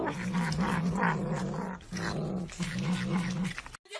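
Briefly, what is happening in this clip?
A pet growling low and steadily.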